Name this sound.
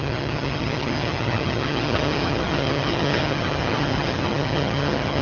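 freight train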